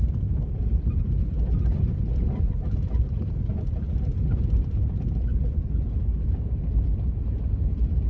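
Four-wheel-drive vehicle driving, heard as a steady low rumble of engine and road noise.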